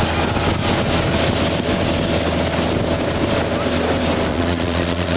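Motorboat engine running steadily with a constant low hum while under way, with wind buffeting the microphone.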